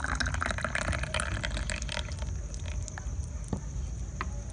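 Thick spinach and coconut-milk smoothie poured from a blender jar into a glass tumbler, splashing as the glass fills. After about two seconds it thins to a few scattered drips.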